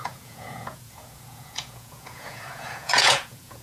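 A 35mm slide viewer's slide-changing mechanism advancing to the next slide: a few faint clicks, then one short sliding clack a little after three seconds in.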